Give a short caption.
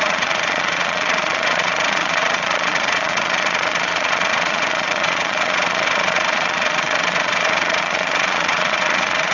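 Film projector running: a steady mechanical whirr with a constant high tone, the noise of the machine that played back this silent double-8 home movie.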